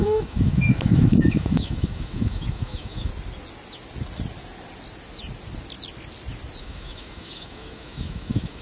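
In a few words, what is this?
bull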